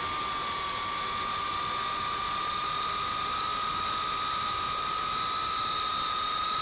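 GEPRC CineLog35 3.5-inch FPV drone's brushless motors and propellers in flight: a loud, steady high whine that creeps slowly up in pitch, over a rush of air noise.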